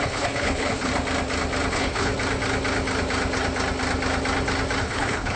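Cummins N14 inline six-cylinder marine diesel running steadily at idle, just started after repair, with an even rhythmic pulse and a steady hum over it that stops about five seconds in.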